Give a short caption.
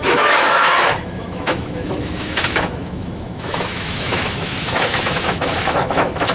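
Hand rubbing strokes across a panel surface, likely sanding or wiping in paint prep.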